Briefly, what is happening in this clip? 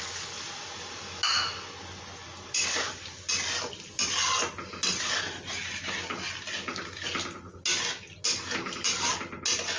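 Flat metal spatula scraping and clacking against a kadhai as potato and pointed gourd (parwal) sabzi is stirred, with two louder knocks on the pan.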